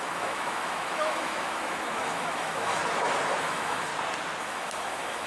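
Steady outdoor background noise with faint, distant shouts of rugby players during play, and one sharp click near the end.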